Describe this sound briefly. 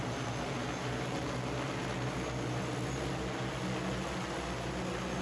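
Six-rotor agricultural spray drone's propellers buzzing in flight, a steady multi-tone whine.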